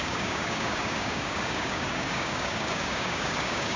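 Fast-flowing snowmelt mountain river rushing over rocks and a pebble bank: a steady, even rush of water.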